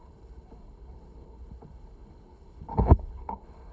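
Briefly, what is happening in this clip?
Mountain bike rolling off from a standstill on a dirt and gravel road.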